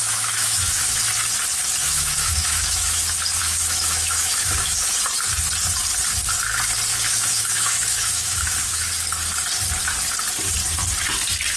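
Breaded chicken schnitzel frying in a pan of hot oil: a steady sizzle full of small crackles. Near the end, a few clicks and scrapes of metal tongs in the pan as the cutlet is turned over.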